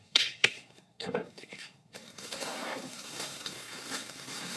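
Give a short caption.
Hands working on car parts: scattered plastic clicks, knocks and rustling as an air filter element and plastic covers are handled and a screwdriver is turned.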